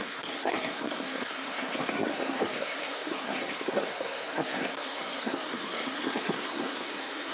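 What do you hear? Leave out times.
A steady machine hum runs under scattered clicks and knocks as boards, a tape measure and a glue stick are handled on a workbench.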